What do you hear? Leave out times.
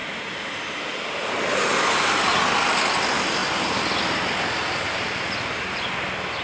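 Helibras AS350 B2 Écureuil helicopter approaching to land, its single turboshaft engine and rotors running with a steady high whine through the noise.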